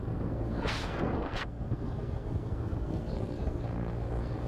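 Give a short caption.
A 125cc single-cylinder minibike engine running steadily at riding speed, with wind buffeting the microphone.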